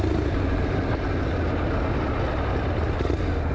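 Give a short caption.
Harley-Davidson Shovelhead V-twin engine, in its break-in period, running steadily with a deep, low exhaust beat.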